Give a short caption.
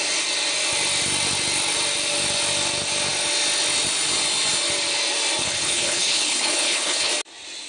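Electric angle grinder with a cut-off disc.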